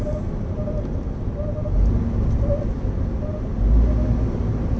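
Engine and road noise heard from inside a moving truck's cab: a steady low rumble that swells twice, about two and four seconds in.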